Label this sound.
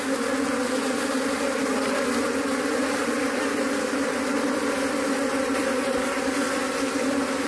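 honeybees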